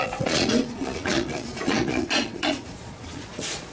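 Ceramic washbasin knocking and clattering against its metal wall bracket as it is pushed onto the mounting: about seven sharp knocks in the first three seconds, some with a short ring. The basin is not seating on the bracket.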